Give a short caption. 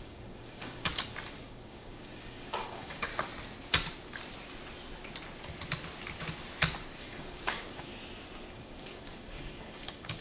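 Computer keyboard being typed on in short, irregular keystrokes, with a steady low hum underneath.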